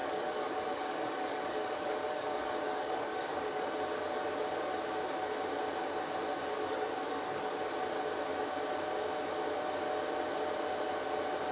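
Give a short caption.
HP ProLiant DL380 G3 rack server's cooling fans running: a steady whir of moving air with a few high, steady whining tones in it, unchanging throughout.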